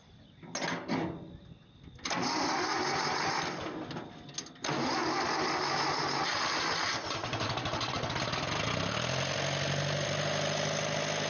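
Engine of a 1968 John Deere 1010 tractor being cranked: two short knocks about half a second in, cranking that stops briefly, then it catches about four and a half seconds in and runs, settling to a steady idle near the end.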